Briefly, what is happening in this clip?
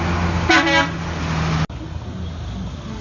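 Street traffic.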